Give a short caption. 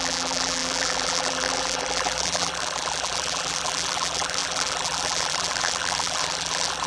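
Engine of a 1965 Oliver 1550 industrial loader/backhoe running steadily while the backhoe is worked.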